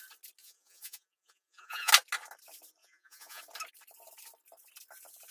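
Irregular crinkling and rustling of plastic packaging as items are handled, with one louder sharp noise a little under two seconds in.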